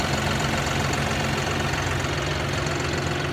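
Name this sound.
tractor engine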